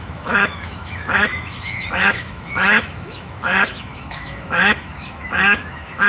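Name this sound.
duck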